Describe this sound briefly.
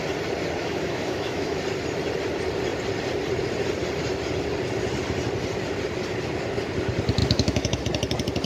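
Indian Railways train running at speed: steady rumble and rolling wheel noise on the track.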